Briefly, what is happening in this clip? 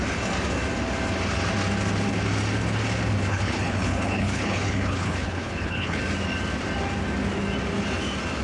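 Freight cars of a slowly decelerating train rolling past, steel wheels clacking over the rail joints.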